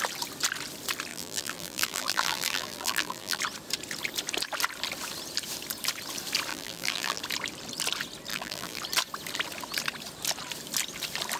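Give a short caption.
Rice seedlings being transplanted by hand into the wet mud of a flooded paddy: irregular squelching, sloshing and small splashes of water as hands push the seedlings into the mud and legs shift through it.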